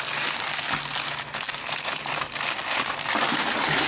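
Plastic shipping bag crinkling and rustling in a continuous run of sharp crackles as it is handled and rummaged through.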